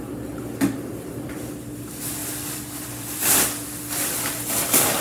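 Grocery bags and packaging rustling a few times as items are handled and taken out, with a small click about a second in, over a faint steady hum.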